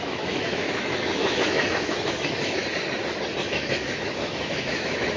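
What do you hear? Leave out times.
Freight cars of a CSX mixed freight train rolling past close by: a steady wheel-on-rail rumble with clickety-clack over the rail joints and intermittent high wheel squeals.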